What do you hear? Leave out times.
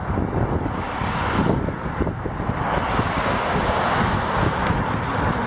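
Wind rumbling on the microphone of a camera riding on a moving bicycle.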